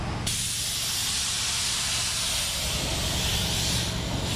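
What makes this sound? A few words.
spray gun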